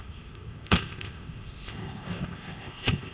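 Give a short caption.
Inline skates rolling over pavement, with three sharp clacks of skate impacts.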